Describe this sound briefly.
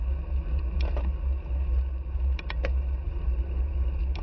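Wind buffeting a handlebar-mounted action camera's microphone on a road bike at speed: a loud, steady low rumble mixed with tyre and road noise.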